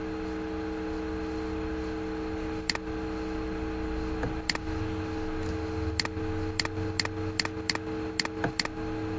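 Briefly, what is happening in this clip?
Computer mouse clicks.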